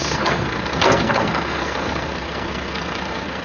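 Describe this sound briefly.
Truck's diesel engine idling steadily while the hydraulic snowplow blade is worked.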